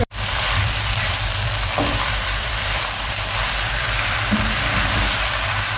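Boiled rice and sugar sizzling in hot ghee in a pan as a plastic spatula stirs the sugar in, a steady sizzle with a few faint spatula ticks. The sizzle briefly cuts out just after the start.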